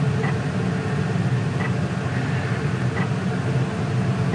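A steady low mechanical hum with a faint, regular tick about every second and a half.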